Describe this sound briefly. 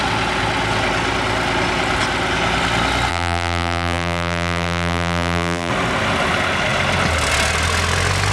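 New Holland CR combine harvester running steadily while cutting wheat.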